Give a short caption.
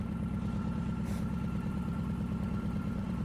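2007 Victory Vegas V-twin motorcycle engine idling steadily, with an even pulse of firing strokes.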